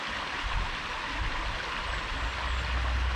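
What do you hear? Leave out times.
Small stream flowing over stones, a steady rushing and babbling of water.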